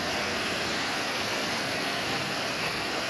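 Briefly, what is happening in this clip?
Rain falling steadily: an even hiss with no breaks or separate louder events.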